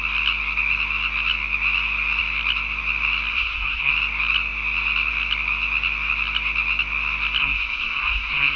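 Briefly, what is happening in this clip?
Steady, unbroken night chorus of croaking frogs.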